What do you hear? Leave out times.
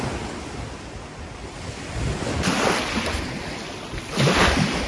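Small waves washing onto a gravel lakeshore, with wind buffeting the microphone.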